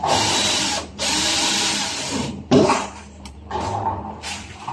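Cordless drill-driver running in three bursts, the last and longest a little over a second, driving screws into the panels of a laminated-board cabinet. A single sharp knock follows just after two and a half seconds in.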